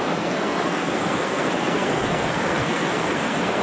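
Small mountain creek rushing steadily over rocks and riffles, running high with recent rain.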